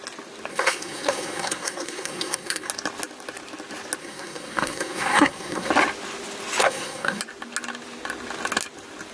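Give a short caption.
Light clicks and taps of small glass and metal parts being handled and fitted on an instrument's dial bezel, scattered irregularly.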